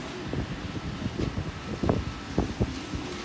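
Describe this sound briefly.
Double-deck electric suburban train rolling through a rail yard: a steady rumble with a faint high tone.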